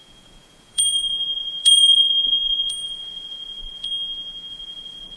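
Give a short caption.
Brass suzumushi furin (Japanese wind chime) ringing with one clear, high tone.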